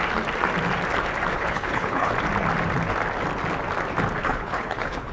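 Audience of dinner guests applauding a speaker's introduction, a steady patter of many hands clapping that fades near the end.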